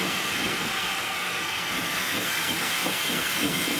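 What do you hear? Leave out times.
Steam locomotive venting steam: a loud, steady hiss with faint thin whistling tones in it.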